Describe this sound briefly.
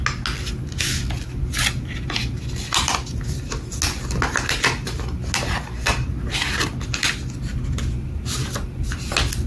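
Origami paper being folded and creased by hand.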